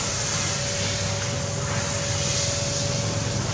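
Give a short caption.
Crepe batter sizzling lightly on a hot griddle over a steady low rumble and a faint steady whine.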